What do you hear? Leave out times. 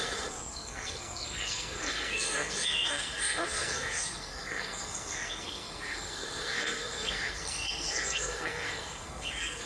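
Birds singing and calling continuously, with honking calls among them, and a single sharp click late on.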